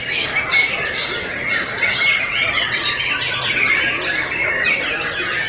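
Several caged white-rumped shamas (murai batu) singing at once, a dense, unbroken overlap of rapid whistles and trills with many quick downward-sliding notes.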